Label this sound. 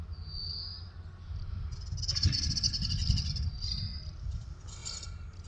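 bird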